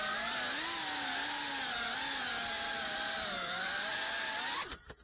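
Small FPV quadcopter's brushless motors and props whining with hiss from the onboard camera mic, the pitch rising and falling with the throttle. Near the end a few sharp knocks, and the motor sound stops abruptly.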